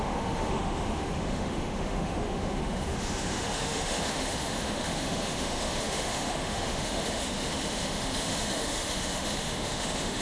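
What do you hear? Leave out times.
Double-stack container freight train rolling past, a steady rumble of wagon wheels on the rails.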